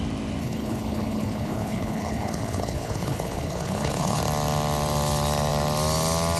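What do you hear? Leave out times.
Engine brush cutter idling low.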